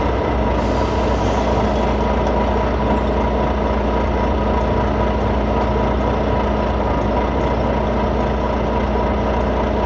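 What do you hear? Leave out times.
Semi-truck tractor unit's diesel engine idling steadily.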